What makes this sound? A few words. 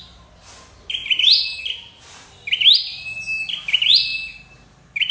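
songbird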